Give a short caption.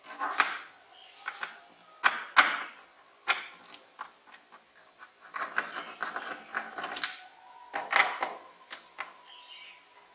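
Hand screwdriver backing screws out of a plastic TV back cover: repeated bursts of clicking and scraping as the screws turn, with a few sharp clicks.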